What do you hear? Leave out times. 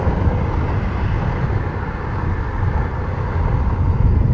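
Inline skate wheels on a Wizard NR110 frame rolling over rough asphalt, a steady rumble with wind on the microphone. Occasional knocks come from the strides.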